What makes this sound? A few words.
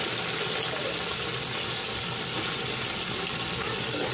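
frying meat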